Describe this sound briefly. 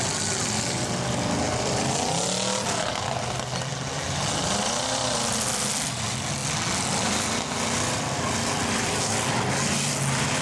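Several demolition-derby cars' engines revving at once, their pitch rising and falling over and over as the cars drive and ram one another.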